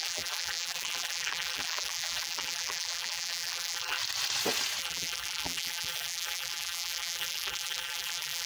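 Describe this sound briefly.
Raw chicken pieces frying in hot oil in a pan: a steady sizzle and crackle as the freshly added meat starts to cook.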